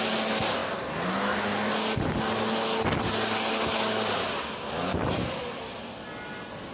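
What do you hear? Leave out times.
Small engine of a motorized backpack disinfectant sprayer running at high speed.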